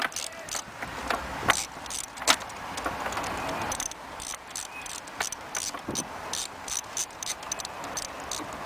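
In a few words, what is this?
ratchet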